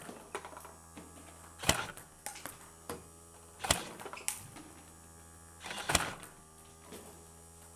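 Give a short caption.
Table tennis rally against a ball-throwing robot: the ping-pong ball ticking sharply off the table and the bat over and over.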